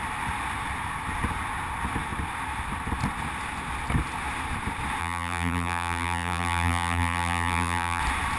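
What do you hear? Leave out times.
Wind rushing past a moving mountain bike, with the tyres rumbling over a rough dirt track and many short knocks and rattles from bumps.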